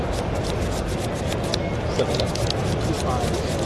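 A deck of sleeved trading cards being shuffled and handled, a quick run of soft clicks and slaps throughout, over a steady background of crowd chatter.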